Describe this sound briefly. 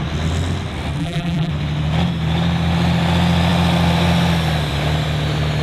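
Super Farm pulling tractor's diesel engine running hard, a deep steady drone with a thin high whine that slowly dips and rises again.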